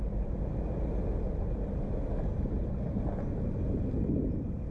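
Narrowboat's diesel engine running steadily at cruising speed, a low, even sound with no change in pace.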